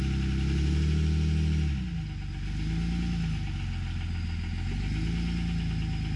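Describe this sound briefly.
A motor engine running at idle.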